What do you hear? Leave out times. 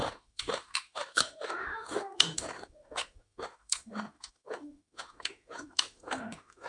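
Close-miked chewing and crunching of food: many short, irregular crunches and mouth clicks from people eating.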